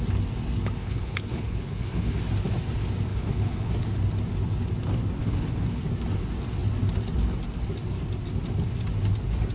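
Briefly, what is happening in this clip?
A car being driven, heard from inside the cabin.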